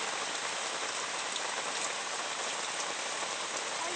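Steady rain falling on leaves and ground, with a few sharper drops.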